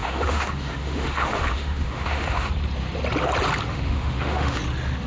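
Legs wading through shallow seawater, the water swishing and sloshing in soft surges about once a second, over a low steady hum.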